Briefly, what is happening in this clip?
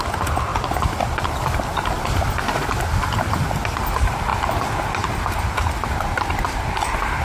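Hooves of several horses walking on asphalt: an overlapping, irregular run of sharp clip-clops.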